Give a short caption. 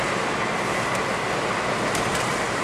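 Steady road noise from inside a moving car: engine and tyres running on a wet road, with a few faint ticks.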